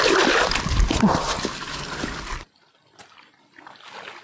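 A large snakehead thrashing and splashing in shallow water at the bank as it is dragged out by hand, with a short shout about a second in. The splashing stops abruptly about two and a half seconds in, leaving only faint scattered sounds.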